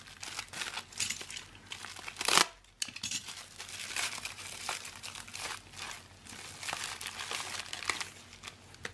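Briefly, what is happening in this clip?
Plastic packaging crinkling and rustling as a poly mailer is cut open with a utility knife and a small plastic bag is pulled out of it.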